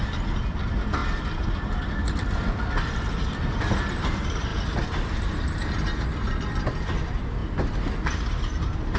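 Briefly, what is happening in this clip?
Pakistan Railways passenger coaches rolling slowly past at close range: a steady rumble of steel wheels on the rails, with frequent clanks and rattles from the bogies and couplings.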